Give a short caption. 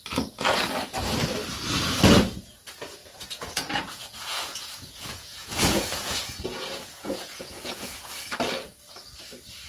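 A long, thin wooden rolling pin rolls out flatbread dough on a low round wooden board, giving irregular wooden knocks and clacks with softer rolling and scraping between them.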